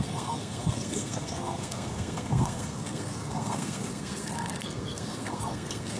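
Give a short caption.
Hands rubbing and pressing sawdust into the glued joints of a wooden tabletop.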